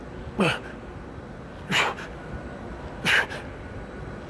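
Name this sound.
grunting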